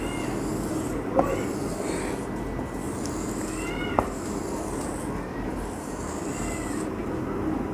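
Marker drawing long strokes across a whiteboard: a scratchy rasp with each stroke and several short squeaks that rise and fall in pitch. There are two sharp taps, one about a second in and one about three and a half seconds in.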